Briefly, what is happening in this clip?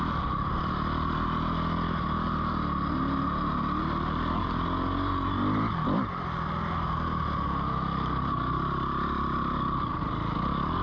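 Dirt bike engine running under load, its revs rising and falling again and again as the throttle is worked.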